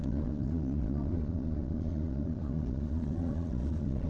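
HTM GTL8 electric tram running between stops, heard from inside the passenger cabin: a steady rumble of the wheels on the rails with a steady hum from the drive.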